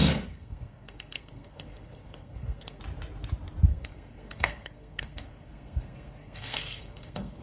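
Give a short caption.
An angle grinder, switched off, being handled: scattered metallic clicks, clinks and knocks.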